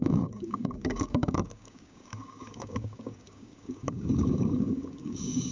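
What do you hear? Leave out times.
Scuba diver's regulator breathing underwater.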